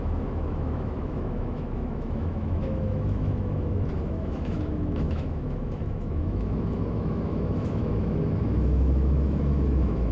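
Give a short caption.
Interior sound of a Scania N230UD double-decker bus.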